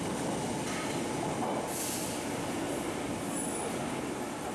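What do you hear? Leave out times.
London Underground Piccadilly line 1973 Tube Stock train pulling out and picking up speed, with a rising whine over the steady rumble and clatter of its wheels on the track.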